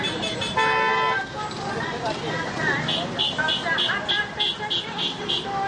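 A vehicle horn sounds one short steady blast about a second in. From about three seconds, a high-pitched horn beeps in a rapid run of about nine short toots. Crowd voices and traffic noise run under both.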